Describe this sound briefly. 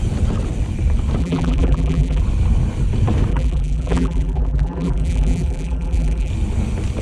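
Hope Pro 4 rear hub's freehub buzzing loudly as the mountain bike coasts, cutting out briefly several times when the rider pedals. Heavy low rumble of wind and trail noise on the helmet-mounted microphone runs underneath.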